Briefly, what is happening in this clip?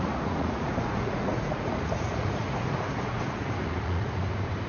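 Steady hum of road traffic.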